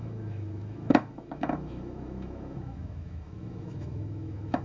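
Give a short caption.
Sharp clicks and taps from masking tape and hand tools being handled on a tiled surface.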